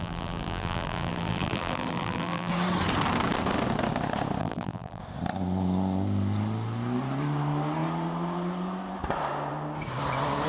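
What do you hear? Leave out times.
Rally car at speed on a gravel forest stage, its engine getting louder as it approaches. The engine note climbs through the gears.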